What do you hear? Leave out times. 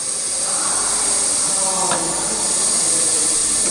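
Semi-automatic flat-surface bottle labeling machine at work: a steady high hiss with irregular sharp clicks and knocks as bottles are pressed in and labels applied.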